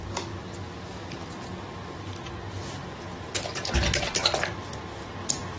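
Paint containers being handled and set down on a plastic-covered table: a quick run of small clicks and taps just past the middle, with single clicks near the start and near the end.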